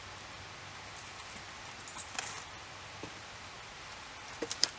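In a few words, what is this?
knocks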